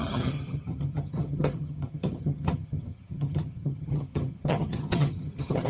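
Plastic LEGO Technic parts knocking and clicking against each other as a tray built from Technic frames is slid by hand into the bottom of the sorter's frame: a series of light, irregular clicks.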